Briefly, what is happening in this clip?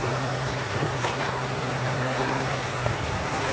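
Steady rush of flowing river water, with a few faint ticks.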